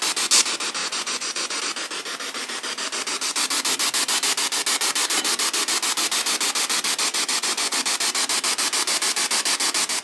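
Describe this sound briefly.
Spirit box radio scanner sweeping through stations, heard through a small JBL portable speaker: a steady hiss of radio static chopped into rapid, even pulses.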